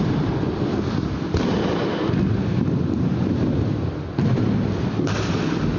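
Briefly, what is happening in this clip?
Inline skate wheels rolling back and forth on a wooden mini ramp.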